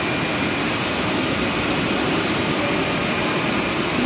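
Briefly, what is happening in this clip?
Steady whir of a standing ICE 3 (class 403) high-speed train's ventilation and cooling equipment, with a faint high whine in it.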